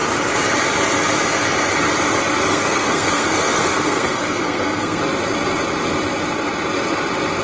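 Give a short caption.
Brass Radius No. 20 pressure stove burning with a steady rushing burner noise.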